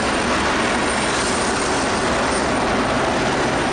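Airbus H160 twin-turbine helicopter running with its main rotor turning, a steady loud turbine rush over a fast rotor throb.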